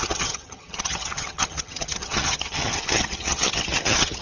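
Crinkly yellow wrapping crackling and rustling as it is handled close to the microphone, with many small crackles throughout.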